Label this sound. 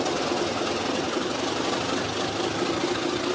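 diesel locomotive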